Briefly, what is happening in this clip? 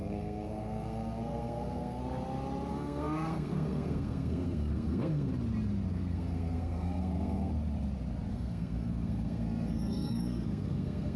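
Sport motorcycle engines accelerating and revving, their pitch climbing and dropping again and again, with several sharp throttle blips over a steady low engine rumble.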